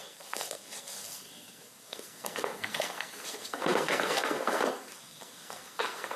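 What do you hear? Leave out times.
Small cardboard puzzle pieces and their box being handled. There are a few sharp taps and knocks.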